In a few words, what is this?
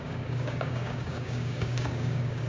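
plastic film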